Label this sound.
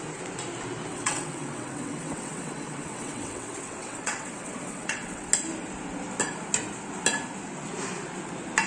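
dishes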